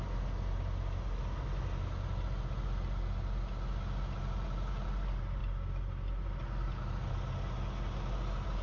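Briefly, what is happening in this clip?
Semi-truck diesel engine running steadily, heard from inside the cab as the truck creeps around the yard.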